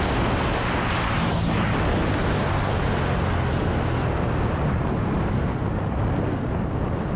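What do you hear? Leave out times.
Loud wind rushing and buffeting on the microphone of a camera mounted on a Suzuki Avenis 125 scooter riding at about 100 km/h, with the scooter's engine humming low underneath.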